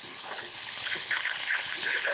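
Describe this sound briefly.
Sliced onions and green chillies sizzling in hot oil in a black kadhai, stirred with a steel ladle that scrapes and taps the pan now and then.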